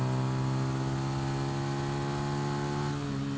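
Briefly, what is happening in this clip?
Benelli TNT 125's single-cylinder four-stroke engine running under way, heard from the rider's seat.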